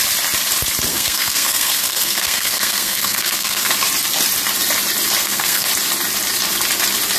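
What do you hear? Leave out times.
Whole fish frying in hot oil in a pan.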